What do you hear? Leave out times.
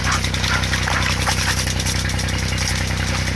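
A small engine runs steadily with a low, even hum, with the water spray and fast ticking of an impact sprinkler over it.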